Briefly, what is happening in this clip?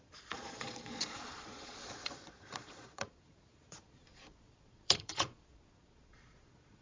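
Small art supplies being handled and set down on a wooden desk: scattered light clicks and knocks of plastic bottles, jars, a paint tube, a pen and watercolour half pans.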